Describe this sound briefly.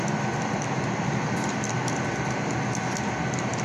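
Model train freight cars rolling along the layout track: a steady rolling rattle of small wheels, with scattered light clicks as they cross the rail joints.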